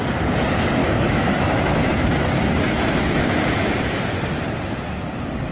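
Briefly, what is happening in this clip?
Ocean surf breaking and washing up a sandy beach, the steady rush swelling and easing as each wave comes in, with wind buffeting the microphone.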